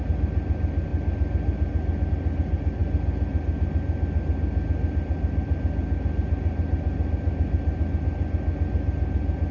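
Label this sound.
locomotive engine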